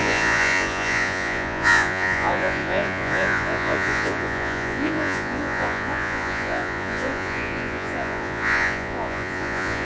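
Crows cawing repeatedly over a steady background of outdoor noise.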